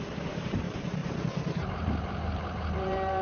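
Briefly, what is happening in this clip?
A locomotive pushing a wedge snowplow approaches, its rumble and the rush of thrown snow growing steadily louder.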